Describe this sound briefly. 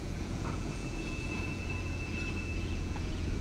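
Steady low rumble of a train standing at the platform, with a faint thin high tone that comes and goes.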